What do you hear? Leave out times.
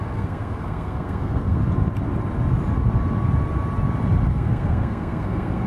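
Jet engines of a Boeing 777 freighter on final approach with gear down: a steady low rumble with a faint engine whine.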